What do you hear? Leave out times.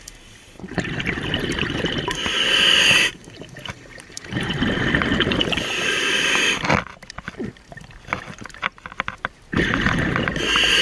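Scuba diver's regulator breathing recorded underwater: a hissing inhale and a rush of bubbling exhaust, breath after breath with short pauses between.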